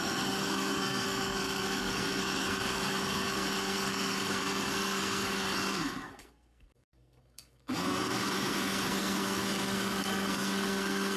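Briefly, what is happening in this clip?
A 600-watt electric blender's motor runs at a steady pitch, blending watermelon chunks with milk into a smoothie.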